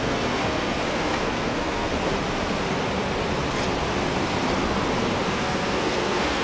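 The roar of the Pailón del Diablo waterfall: a loud, steady rush of falling water.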